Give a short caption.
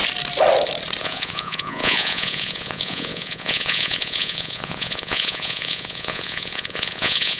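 Close-miked crunching of crisp hollow puri shells being bitten and chewed while eating pani puri. The crunching comes as a steady run of sharp cracks.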